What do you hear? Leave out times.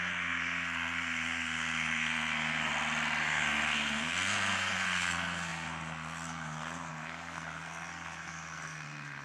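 Ford Transit diesel van's engine running and revving as the van is driven across a field, getting louder as it comes nearer and fading as it drives off.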